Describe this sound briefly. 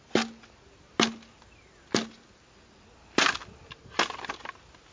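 A blade chopping into a bamboo stalk.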